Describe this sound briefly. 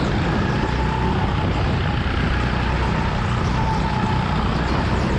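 Onboard sound of an indoor go-kart at racing speed: a steady low rumble, with a motor whine that rises and falls in pitch as the kart speeds up and slows through the corners.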